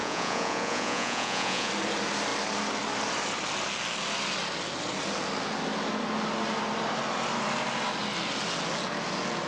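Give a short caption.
A field of street stock race cars running laps on a dirt oval, their engines at speed blending into one loud, steady engine noise.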